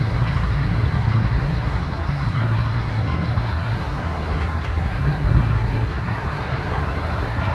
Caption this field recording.
Jetty. waves, distant industry, traffic, passing ship